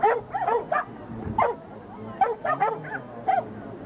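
A small dog barking about a dozen times: short, high barks in quick runs.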